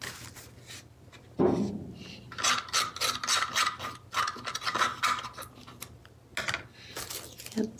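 A flat applicator rubbed over collage paper on a wooden birdhouse, spreading acrylic medium in quick scratchy strokes that come in a rapid run in the middle.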